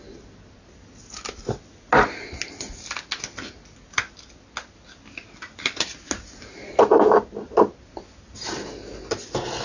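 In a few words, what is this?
card pack wrapper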